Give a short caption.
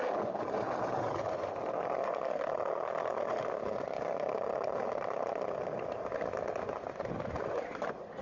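Skateboard wheels rolling over pavement: a steady rolling roar, louder in long stretches, broken by occasional sharp clacks.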